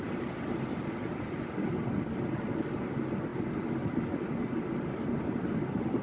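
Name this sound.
car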